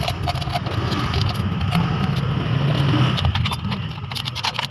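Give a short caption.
Scissors cutting through a thin aluminium drink can: many short snips and scraping crinkles of the metal.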